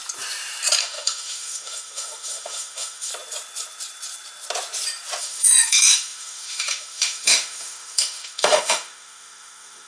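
Small metal parts of an oil burner's nozzle and electrode assembly clinking and rattling as they are handled and wiped, with the sharpest knocks about five and a half seconds in and twice more near the end.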